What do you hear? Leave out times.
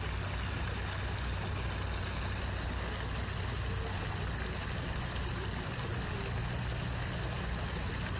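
Water fountain splashing steadily, an even hiss of falling water that holds at one level throughout.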